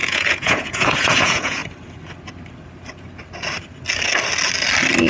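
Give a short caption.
Scissors cutting through a sheet of graph paper.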